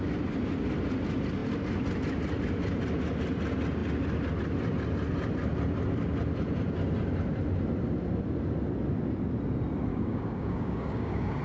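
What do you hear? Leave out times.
Alco diesel locomotives passing close by, their engines running loud and steady under the noise of wheels on rail.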